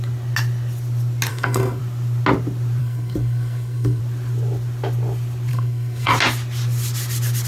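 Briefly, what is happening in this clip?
Hands working a sheet of air-dry clay on a plywood board.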